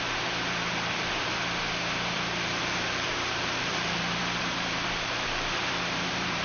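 Steady rushing air noise with a low motor hum, from a greenhouse circulation fan running.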